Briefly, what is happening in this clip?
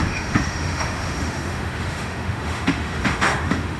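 Canadian Pacific freight train's cars rolling past with a steady low rumble, the wheels clicking and clunking irregularly over the rail joints, and a faint high wheel squeal now and then.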